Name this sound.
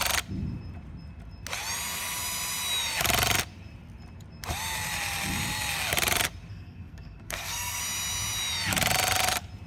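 electric screwdriver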